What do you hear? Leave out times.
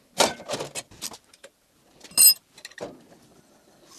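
Metal handling noises as the blade is taken off a DoAll vertical bandsaw.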